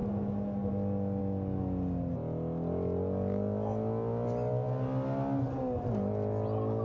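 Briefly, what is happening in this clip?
Ford Mustang Shelby GT350's 5.2-litre flat-plane-crank V8 being driven hard.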